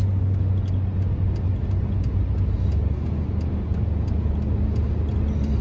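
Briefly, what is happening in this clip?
Car driving, heard from inside the cabin.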